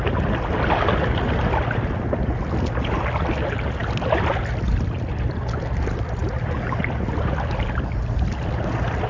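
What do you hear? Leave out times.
Wind rumbling on the microphone over shallow seawater lapping against rocks, with hands splashing in the water as a squid is rinsed.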